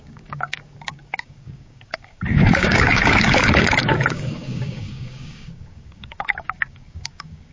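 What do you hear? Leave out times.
Scuba diver breathing through a regulator underwater.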